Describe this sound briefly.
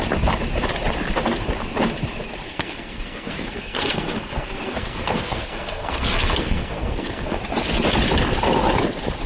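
Mountain bike rolling over a rough, dusty dirt trail: tyres crunching and the bike rattling and knocking over bumps, with wind buffeting the microphone.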